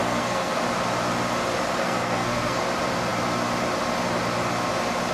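Goodman DSZC18 heat pump outdoor unit running steadily in heating mode: a steady hum of several even tones from its Copeland scroll compressor under the even rush of the condenser fan. It runs very quiet, the compressor not labouring.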